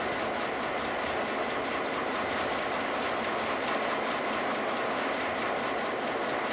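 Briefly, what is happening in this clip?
Diesel-electric locomotives idling in a yard.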